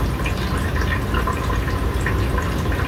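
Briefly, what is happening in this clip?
Light rain shower heard faintly from indoors through a window: many small scattered drips and taps over a soft steady hiss.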